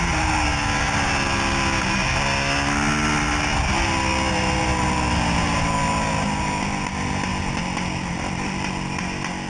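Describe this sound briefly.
Yamaha YZ426F four-stroke single-cylinder dirt bike engine being ridden, revving up and down through the gears over wind rush.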